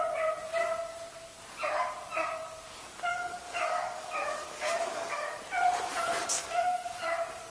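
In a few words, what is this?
beagle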